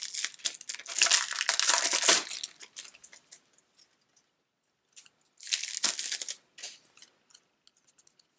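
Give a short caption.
Plastic shrink-wrap being torn and crinkled off a deck of game cards.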